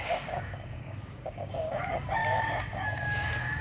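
A rooster crowing: one long, drawn-out crow in the second half.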